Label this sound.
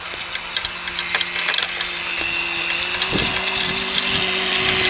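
model boat engine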